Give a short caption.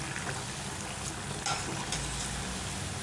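Masala vadas (chana dal fritters) deep-frying in hot oil in a steel kadai, a steady sizzle at the golden-brown, done stage. A few light metallic clicks from the wire skimmer against the pan as the vadas are lifted out.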